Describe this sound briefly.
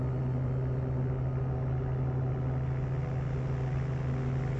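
Electric EEL hybrid-electric twin-propeller aircraft running on the runway, heard inside the cockpit as a loud, steady drone with a strong low hum.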